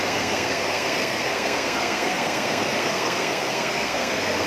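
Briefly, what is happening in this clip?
Shallow river rushing steadily over rocks and small rapids.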